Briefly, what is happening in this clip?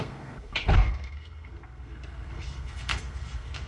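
Whirlpool front-loading washing machine's door and drum being handled.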